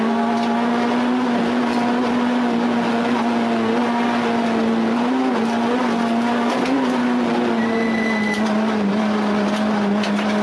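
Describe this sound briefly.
Citroën C2 R2 Max rally car's 1.6-litre four-cylinder engine heard from inside the cabin, driven hard at high revs. The pitch holds high, with a few brief drops at quick gear changes.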